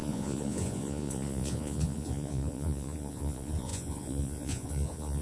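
Cabin sound of a moving PAZ 32054 bus: its ZMZ-5234 V8 petrol engine running with a low, pulsing drone over road noise, with a few faint rattling ticks.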